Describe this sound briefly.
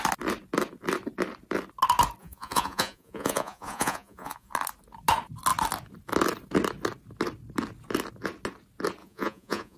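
Dry white chalk being bitten and chewed close to the microphone.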